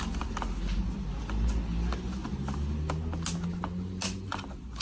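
Plastic keyboard bezel of a Dell Latitude E7440 laptop being pried off with a plastic opening tool: scattered sharp clicks as its clips snap loose, the two loudest near the end. A low steady hum runs underneath.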